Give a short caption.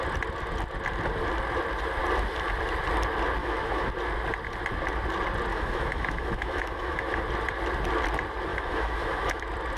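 Steady wind buffeting a handlebar-mounted camera microphone on a road bike riding at about 35 to 43 km/h, with deep rumble and tyre and road noise.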